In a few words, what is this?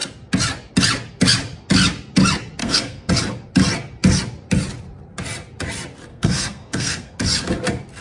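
metal file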